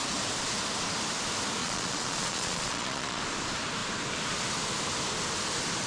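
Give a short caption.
Waterfall in a mountain stream, water rushing steadily.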